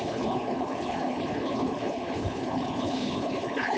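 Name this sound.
water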